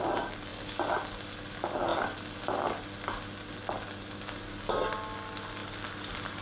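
Chopped garlic sizzling in hot oil in a steel wok, with short scrapes of a metal spatula every half second to a second. About five seconds in the spatula knocks on the wok once, with a short metallic ring.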